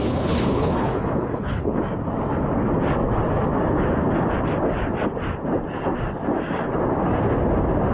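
Steady rush of churning sea water and wind buffeting a waterproof action camera at water level, with a run of sharp splashes in the middle as a hand paddles through whitewater.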